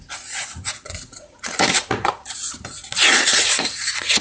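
A paper page of a picture book being turned by hand: a few light clicks, then a soft rustling swish a little past halfway.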